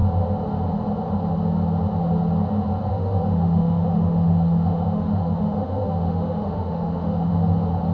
Biliakiemis, Lithuania, dam drone
a pair contact mics and geophone on the massive metallic tap of the dam